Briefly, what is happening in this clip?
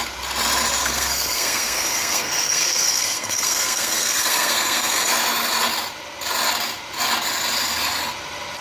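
Lathe chisel cutting into a spinning wooden blank: a noisy scraping cut of steel on wood, broken by many short pauses.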